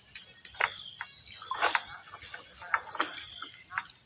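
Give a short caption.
A steady high insect chorus, crossed by irregular sharp knocks and scrapes as a long-handled harvesting sickle (egrek) works at the crown of an oil palm.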